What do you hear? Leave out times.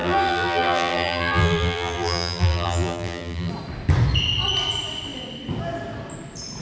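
Volleyball players' voices calling and chattering, echoing in a large gym, with a few sharp smacks of the volleyball being hit or landing on the hardwood floor and short high sneaker squeaks.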